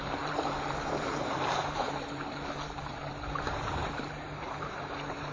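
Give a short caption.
Water sloshing and splashing, with wind on the microphone.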